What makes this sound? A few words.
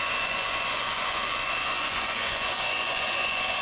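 hair dryer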